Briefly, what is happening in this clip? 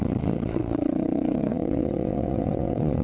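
Dirt bike engine running hard, its pitch rising and falling constantly with the throttle, heard from the rider's helmet.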